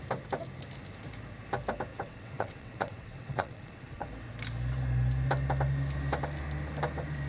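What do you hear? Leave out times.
Repeated sharp clicking and knocking from the front suspension of a Nissan GT-R at low speed, over the car's low engine drone, which comes and goes several times. The noise persists after the front adjustable control arm ball joints were replaced; the owner suspects the heim joints.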